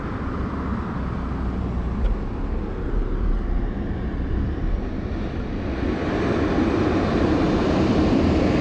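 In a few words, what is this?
logging truck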